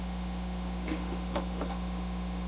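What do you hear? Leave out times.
Steady electrical mains hum in the sound-reinforcement and recording chain, with a few faint ticks.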